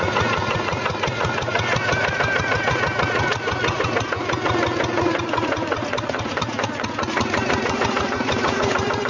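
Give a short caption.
Single-cylinder diesel engine of a Quick G1000 Boxer hand tractor running under load as the cage-wheeled tractor ploughs through paddy mud, a rapid, even chugging whose pitch wavers up and down.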